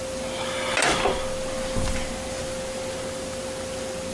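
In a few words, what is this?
object handling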